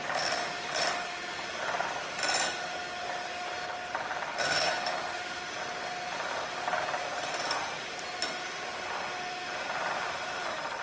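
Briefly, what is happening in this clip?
Electric hand mixer beating three eggs in a bowl.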